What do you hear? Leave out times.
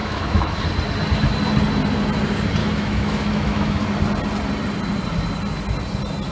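Stadler Variobahn tram passing close by on its rails.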